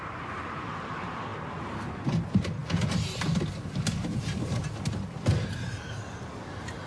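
A van's driver door opening and a man climbing into the seat, with clicks, rustles and knocks, after a couple of seconds of steady hiss. The door then shuts with a thud about five and a half seconds in.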